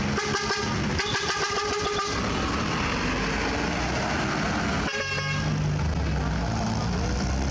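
Truck horn sounding in quick repeated toots for about three seconds, and once more in a short burst about five seconds in. After that a truck engine revs up, its pitch rising.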